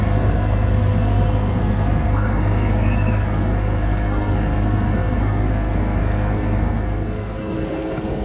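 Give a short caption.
Mercury outboard motor running at speed as the boat planes, a steady engine drone over rushing water and wake spray.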